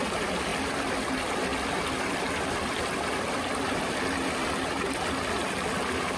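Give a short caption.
Shallow creek water rippling and splashing steadily over low, flat rock ledges.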